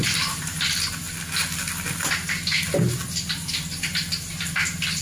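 Kitchen knife slicing a block of tempe on a wooden cutting board, with a few knocks of the blade on the board (near the start, and twice around the middle). Light, irregular crackling runs underneath.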